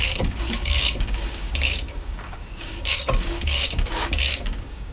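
Short bursts of air hissing past a palm held over a cylinder bore of a GM Ecotec short block, with mechanical rubbing as the crank turns the pistons. This is a hand vacuum check, and air keeps leaking past the hand, so no vacuum builds.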